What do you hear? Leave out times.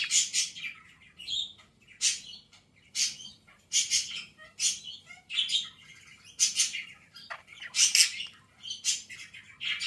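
Male budgerigar chattering and warbling at its own reflection in a cage mirror: a fast, nearly unbroken stream of high chirps, clicks and short squawks.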